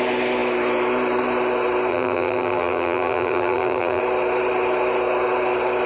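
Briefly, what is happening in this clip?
Small single-cylinder petrol engine of a portable power unit running steadily at a constant speed.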